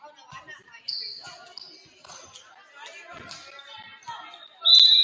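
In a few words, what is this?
volleyball game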